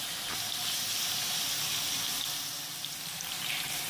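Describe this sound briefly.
Veal tocino strips sizzling in oil in a nonstick frying pan: a steady hiss with faint crackles and a few light clicks.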